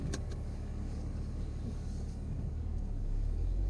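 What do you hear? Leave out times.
Cabin sound of a 2016 Volkswagen Golf R's turbocharged 2.0-litre four-cylinder running.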